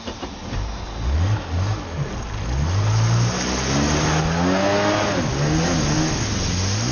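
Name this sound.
jet ski engine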